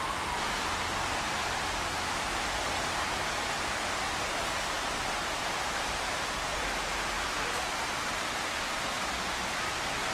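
Steady rush of water running at a canal lock, an even hiss that does not change.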